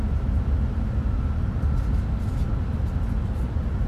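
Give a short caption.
Cabin running noise of an E5-series shinkansen at speed: a steady low rumble with a faint steady whine. A few brief clicks come through.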